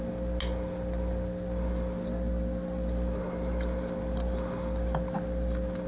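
Plastic parts and joints of a Transformers Beast Wars Airhammer figure clicking as it is handled and transformed: one sharp click about half a second in, then a few fainter clicks, over a steady low hum.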